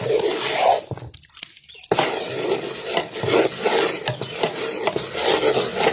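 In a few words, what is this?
stirring spoon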